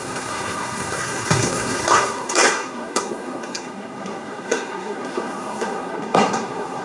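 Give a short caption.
Stainless steel pot and colander knocking and clanking as fresh tagliatelle is drained at a kitchen sink. The sharp metal knocks come at irregular intervals over a steady hiss.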